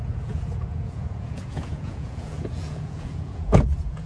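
Steady low rumble of wind and handling noise on a phone microphone as a person climbs into an SUV's second-row seat. A single loud thump near the end as he drops onto the seat.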